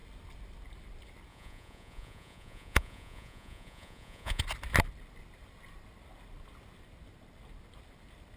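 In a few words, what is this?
ambience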